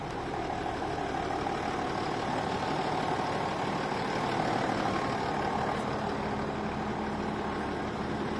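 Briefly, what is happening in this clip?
Fiat 180-90 tractor's freshly rebuilt six-cylinder diesel engine idling steadily. It is heard first from inside the cab.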